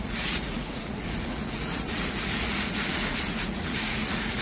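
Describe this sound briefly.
Close handling sounds of packing vegetable peelings into a cut plastic bottle set in a bucket of soil.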